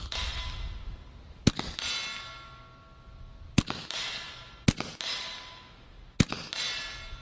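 Bintac T9 .357 PCP air pistol-carbine with a moderator firing six slow, spaced shots. Each shot is followed a fraction of a second later by the clang and ringing of the steel target as the pellet strikes it at about 60 yards.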